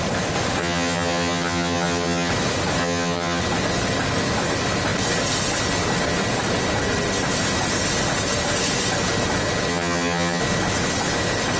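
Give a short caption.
Automated LEGO minifigure assembly machinery running.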